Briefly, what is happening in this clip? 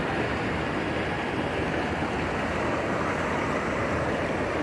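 Shallow mountain stream rushing over rocks, a steady rush of water.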